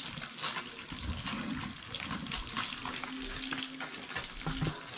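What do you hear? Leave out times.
Sea fish frying in oil in a wok over a wood fire, a steady crackling sizzle, over night insects chirping in a steady fast-pulsing trill.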